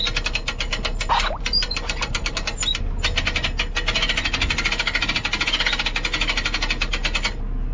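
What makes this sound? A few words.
mechanical clicking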